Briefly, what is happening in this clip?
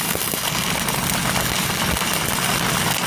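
Stick-welding arc crackling and sizzling steadily as a welding rod clamped in a TIG torch burns, with a steady low hum underneath.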